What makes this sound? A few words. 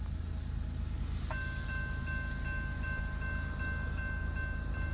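train horn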